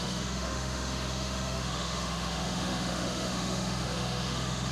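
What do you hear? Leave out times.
John Deere 5050 D tractor's three-cylinder diesel engine running hard under heavy load while pulling a fully loaded trolley.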